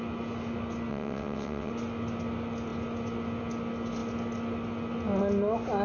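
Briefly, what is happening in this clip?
A steady electrical appliance hum with several fixed tones fills a small kitchen, broken by occasional short clicks and knocks of kitchen items being handled.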